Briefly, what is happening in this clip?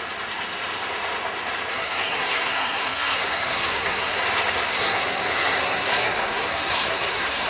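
LNER Class K4 steam locomotive No. 61994 The Great Marquess, with a diesel locomotive coupled behind it, hauling a passenger train past.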